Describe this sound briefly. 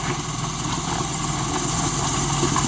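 Lifted 4x4 SUV's engine running steadily at low revs as it crawls down a rocky creek bed, growing louder as it comes closer, with scattered knocks and crunches from rocks under the tyres.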